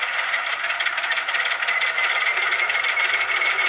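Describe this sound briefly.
Diesel locomotive sound from a DCC sound decoder played through a tiny 21x11x4mm sugarcube speaker, thin with little bass.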